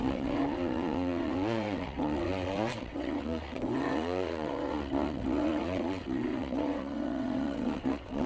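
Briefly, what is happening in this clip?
Dirt bike engine revving up and down with the throttle under load as it climbs a steep, rutted trail, with scattered knocks and clatter as the bike hits bumps.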